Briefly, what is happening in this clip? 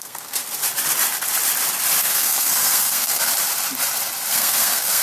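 A thin plastic bag rustling and crinkling in irregular bursts as it is handled and pressed around the door of a wood-burning stove.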